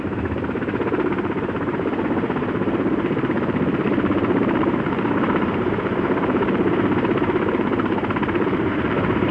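Westland Wessex helicopter running on the ground with its main rotor turning, a steady rapid rotor beat over the engine noise.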